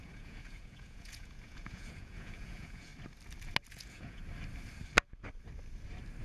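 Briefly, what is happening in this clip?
Skis swishing and hissing through deep powder snow, with wind buffeting the body-worn camera's microphone and scattered sharp clicks and knocks.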